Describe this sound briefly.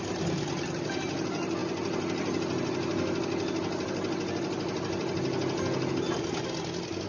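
Ford 600 tractor's four-cylinder gasoline engine running steadily while the tractor works.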